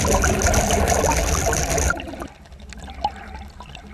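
Rushing, bubbling water, loud for about two seconds, then dropping to a quieter gurgle with a few small clicks before cutting off suddenly.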